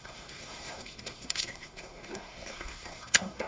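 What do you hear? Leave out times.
Handling noise from a die-cast metal model car: a scattering of small sharp clicks and taps as fingers turn it and work its opening doors.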